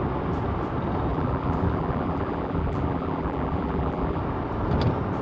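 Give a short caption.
Steady road and tyre noise with engine hum from a 2017 Ford Flex cruising, heard from inside the car.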